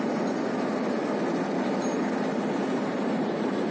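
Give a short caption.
Steady loud noise of heavy industrial machinery: a large rail-mounted steel machine on flanged wheels, running without pause or change.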